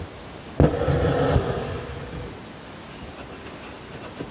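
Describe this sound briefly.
An embroidery needle pierces fabric stretched taut in a hoop with a sharp tap.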